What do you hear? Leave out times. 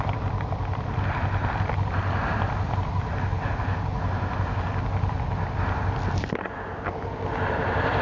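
Kawasaki ER-6n parallel-twin motorcycle engine running while riding in heavy rain, mixed with a steady hiss of wind and wet road.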